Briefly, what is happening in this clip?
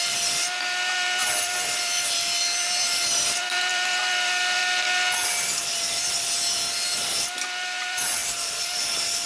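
Table saw running with a steady whine while it rips wooden boards, the cutting noise rising and falling as each piece is fed through the blade.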